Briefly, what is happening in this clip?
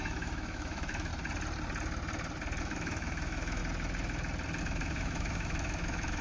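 Tractor diesel engine running steadily at idle, with a strong low hum.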